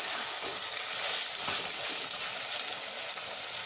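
Chopped beetroot, carrot and lemon pieces sizzling steadily in sesame oil in a clay pot, cooking down in the lemon juice with no water added. A spatula stirs them at first, with a few faint scrapes.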